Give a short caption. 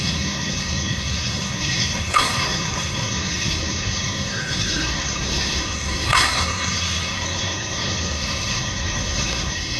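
A two-piece carbon composite slowpitch softball bat (the 2020 ONYX Ignite) hitting pitched softballs.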